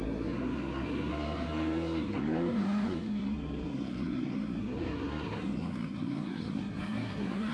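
Motocross bike engine heard from on board, pulling along a dirt track: the revs climb, dip sharply at a gear change and climb again, then fall away, rise and drop once more before holding steady.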